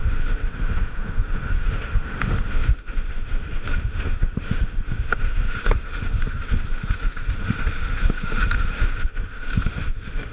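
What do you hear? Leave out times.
Trek mountain bike ridden fast over a dirt single track: a constant rumble of tyres and frame over the bumps, with many small knocks and rattles, and wind buffeting the chest-mounted camera's microphone. A steady high tone runs underneath.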